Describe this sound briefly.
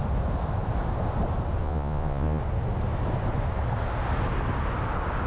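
Car driving along a city street: steady low road rumble with wind noise on the microphone.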